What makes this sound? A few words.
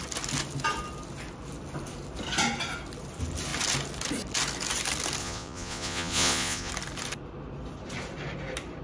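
paper rustling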